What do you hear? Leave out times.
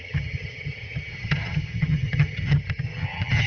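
Stihl 021 two-stroke chainsaw revving.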